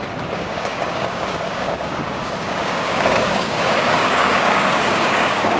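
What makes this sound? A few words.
vehicle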